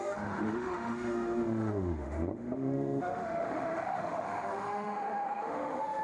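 Rally cars doing doughnuts, their engines held at high revs while the tyres spin and screech. A Ford Escort Mk2's revs fall away about two seconds in. After a sudden cut, a Talbot Sunbeam's engine runs hard and steady as its rear tyres spin.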